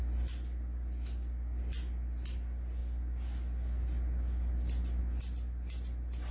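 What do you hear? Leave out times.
Grooming scissors snipping through a dog's coat: about twenty crisp snips at an irregular pace, some in quick runs of two or three.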